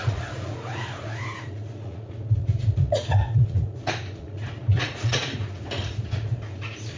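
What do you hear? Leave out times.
Handling noises as a pop-up privacy tent is set up: rustling of the tent's nylon fabric and a few knocks and thumps.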